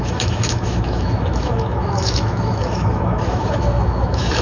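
A person chewing food, with soft, irregular wet mouth clicks over a steady low hum.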